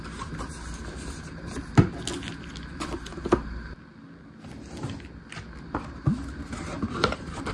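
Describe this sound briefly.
Plastic ramen packaging being handled close up: crinkling, tearing and scraping with scattered sharp clicks, over a faint steady hum.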